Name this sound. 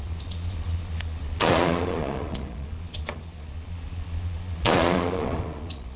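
pistol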